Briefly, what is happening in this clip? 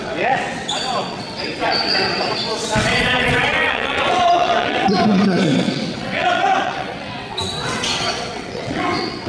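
Basketball being dribbled and bounced on a gymnasium hardwood court during a game, mixed with players' voices in the echoing hall.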